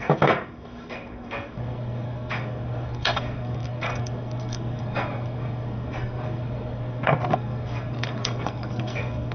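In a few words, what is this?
wrench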